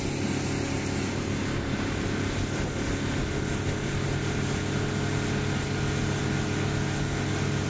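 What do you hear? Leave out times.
Small motorboat's engine running steadily under way, with wind and water rushing past the hull.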